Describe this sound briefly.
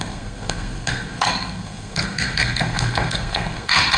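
A spoon stirring and scraping a thick potato-and-egg batter in a porcelain bowl: quick runs of clinks and scrapes against the bowl, with short pauses between runs.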